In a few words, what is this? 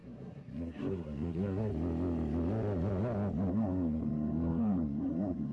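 motorcycle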